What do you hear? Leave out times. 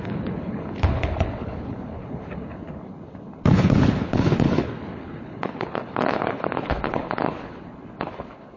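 Aerial fireworks shells bursting in a big display: about a dozen loud volleys of sharp bangs, some in quick runs, each dying away before the next.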